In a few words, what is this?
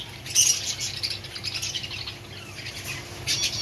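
cage birds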